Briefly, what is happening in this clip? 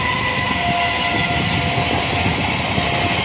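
Eastern Railway EMU suburban local train running past on the track: a steady rumble of wheels on rails.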